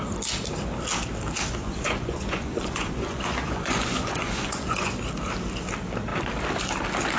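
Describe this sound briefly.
Crunching and chewing of loaded Dorito tortilla chips in the mouth.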